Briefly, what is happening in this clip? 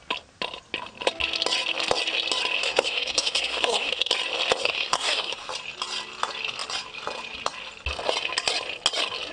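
Peanuts being dry-roasted in a metal wok, stirred with a metal spatula: a dense rattle and scrape of nuts and spatula against the pan.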